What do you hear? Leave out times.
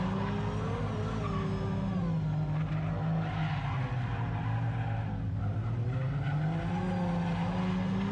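Drift car's engine revving up and down in repeated swells as it slides in circles, its rear tyres spinning and squealing on the asphalt.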